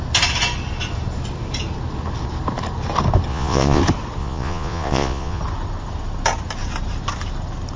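Steady low vehicle hum with scattered rattles, clicks and knocks, the loudest a knock about three and a half seconds in.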